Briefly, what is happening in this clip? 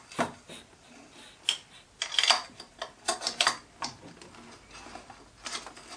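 Hand screwdriver turning screws into a chrome metal wall bracket.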